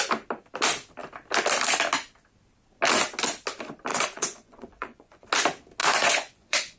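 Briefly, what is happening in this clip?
Thin plastic water bottle crackling and popping as it is squeezed hard by hand and released over and over, its walls buckling in and springing back. It is compressing the air inside for the cloud-in-a-bottle experiment.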